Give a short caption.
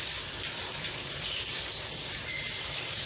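Yuca-dough fritters (nuégados) frying in hot oil in a pan: a steady sizzle with scattered small crackles.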